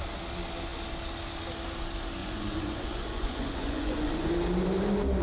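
A passing motor vehicle in the street, its engine note rising in pitch and getting louder toward the end.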